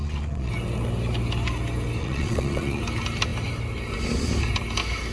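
Spinning reel on a catfish rod being handled and wound, giving scattered short mechanical clicks over a steady low hum.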